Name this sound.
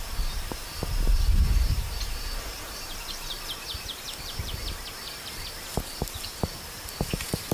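blowing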